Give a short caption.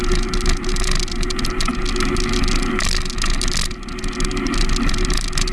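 Wind and road rumble on the microphone of a camera mounted on a moving bicycle, with frequent small knocks and rattles and a steady low hum underneath.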